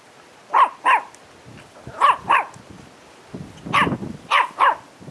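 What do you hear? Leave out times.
Patterdale terrier barking.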